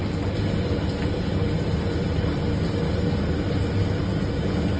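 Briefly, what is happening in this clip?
Simpson Eziloader SDV401 4 kg clothes dryer running: a steady hum and rumble from the motor and turning drum as a load of towels tumbles inside.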